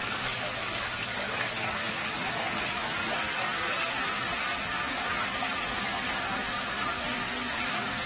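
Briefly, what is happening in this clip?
Water trickling and splashing steadily as thin streams spill over a stacked-stone wall waterfall into a pond.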